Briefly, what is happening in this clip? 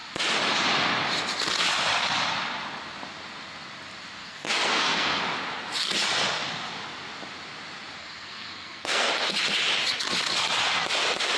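Display fireworks going off.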